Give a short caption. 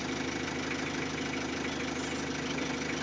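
A vehicle's engine idling steadily with an even, low hum.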